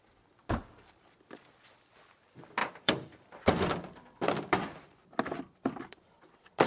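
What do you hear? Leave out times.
Handling knocks, clunks and clicks as a portable gas stove is set down and set up on a pickup's ribbed bed liner.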